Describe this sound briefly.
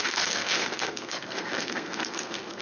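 Rustling and crinkling of a treated-canvas bag with clear plastic pockets as school supplies are pushed and shuffled into it by hand, with many small irregular clicks and crackles.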